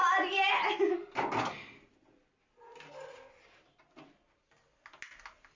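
A voice speaking briefly, then near the end a few sharp clicks from a hand-held spark gas lighter pressed at a gas stove burner.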